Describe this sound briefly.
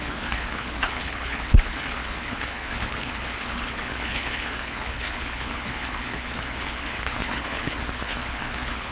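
Record surface noise.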